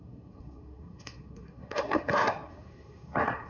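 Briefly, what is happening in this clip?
Salt shaken from a glass shaker with a steel lid into a bowl.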